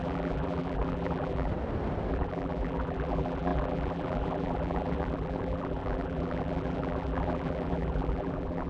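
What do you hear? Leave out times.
Steady wind noise rushing over the microphone of a camera mounted on a hang glider's wing in flight, an even rumble heaviest in the low end.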